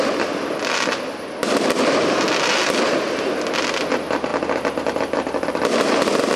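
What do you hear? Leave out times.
Fireworks display: aerial shells bursting in a dense, continuous run of bangs and crackles.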